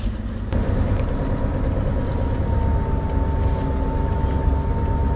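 Scania R620's 16-litre V8 diesel rumbling, heard from inside the cab, getting louder about a second in as the loaded truck pulls forward, with a thin steady whine running over it.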